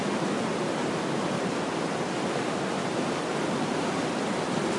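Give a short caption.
Muddy river floodwater rushing, a steady even noise with no breaks.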